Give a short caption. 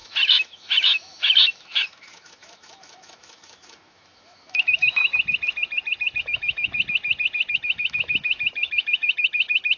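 Rock bush-quail calling.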